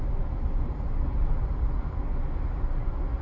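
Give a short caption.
Steady low rumble of a car's engine and tyres while driving slowly, picked up by a dashcam.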